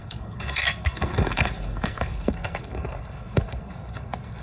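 Scattered light clicks and taps of small hard objects, with a short hiss about a second in and a sharper click past the middle.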